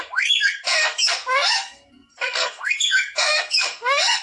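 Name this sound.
parakeet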